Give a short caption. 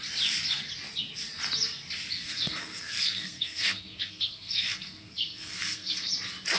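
Songbirds chirping and singing, a dense, continuous run of short high chirps from several birds, with a few sharp clicks between them.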